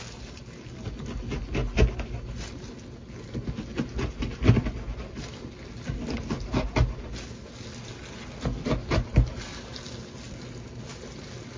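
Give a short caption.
Kitchen knife cutting cabbage kimchi on a plastic cutting board: irregular knocks of the blade on the board.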